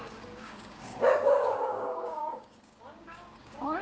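A dog barking loudly, starting about a second in and lasting over a second, among people's voices.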